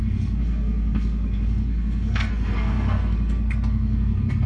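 Stick vacuum cleaner running with a steady motor hum, a few faint clicks and a short rise in hiss about halfway through.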